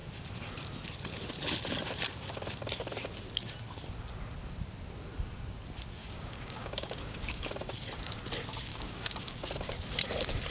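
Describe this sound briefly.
Boxer dog playing with his rubber ball on grass.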